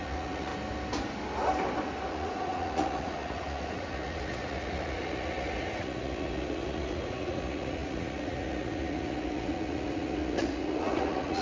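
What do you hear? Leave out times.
Big LZMT CW6280D engine lathe running with a steady hum as it turns a large steel tube at about 80 rpm.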